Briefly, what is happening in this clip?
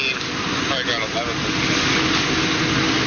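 Fire engine pump running with a steady hum while a hose line flows water.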